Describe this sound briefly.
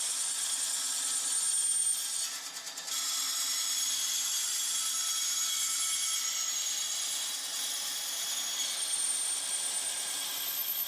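Power saw cutting through an aluminium spar web, a loud, steady cut with a high whine.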